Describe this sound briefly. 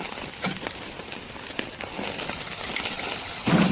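Bone-in ribeye steak searing on a grill grate over hot charcoal, the final sear of a reverse sear: steady sizzling with scattered crackles and pops.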